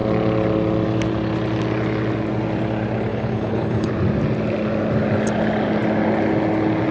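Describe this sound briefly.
Small light helicopter flying over, its engine and rotors giving a steady drone that holds level throughout.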